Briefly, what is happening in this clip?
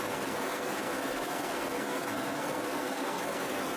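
Heavy rain falling: a steady, even hiss that does not change or break.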